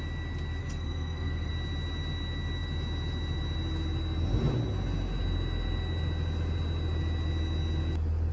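School bus engine idling steadily while the air brake system builds pressure. A steady high-pitched warning tone, the low-air buzzer, sounds over it and cuts off about seven and a half seconds in as the pressure comes up. There is a short thump near the middle.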